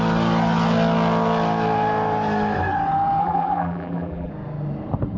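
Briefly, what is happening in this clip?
Drift cars' engines running at high revs, their pitch sweeping up and down, over a steady hiss of tyre noise.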